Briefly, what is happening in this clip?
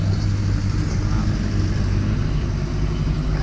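A truck's engine running steadily.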